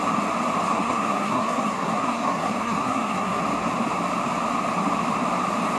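Steady background hum and hiss with no distinct events; it does not change.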